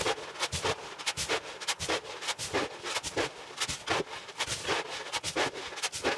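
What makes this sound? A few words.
snow shovel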